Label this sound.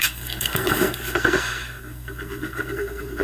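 drawing on paper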